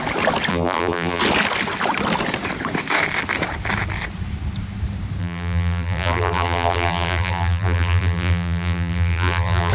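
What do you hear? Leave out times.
Kayak paddle strokes.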